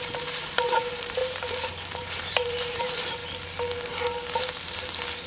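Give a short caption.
Chopped onion, red pepper and garlic sizzling steadily in oil in a cast iron Dutch oven, softening over a steady medium heat.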